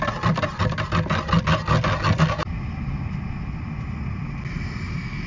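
A spoon stirring Turkish coffee in a copper cezve in quick, even strokes, stopping suddenly about two and a half seconds in. It is followed by a steady hiss as the pot heats on the gas burner.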